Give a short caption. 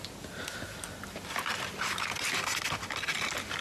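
Folded paper lantern crinkling and rustling in the hands as it is worked onto a fine wire light string.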